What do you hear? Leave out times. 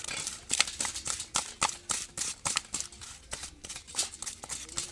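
A spoon scraping and clicking against a stainless steel bowl as dry, crumbly fishing bait is stirred and crushed, in quick, irregular strokes.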